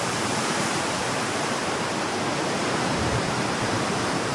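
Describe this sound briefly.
Strong storm wind rushing through trees, a continuous roar that swells and eases in gusts.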